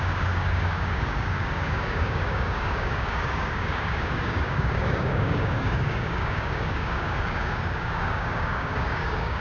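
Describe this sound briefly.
De Havilland Dash 8-400 turboprop running steadily: an even rush of engine and propeller noise over a low hum.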